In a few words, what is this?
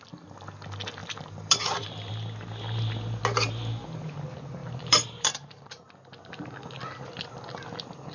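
spatula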